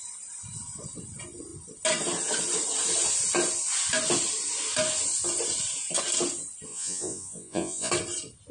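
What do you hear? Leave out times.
A metal spoon scraping and clinking against stainless-steel bowls as chilli powder is spooned out, with sharp clinks scattered through.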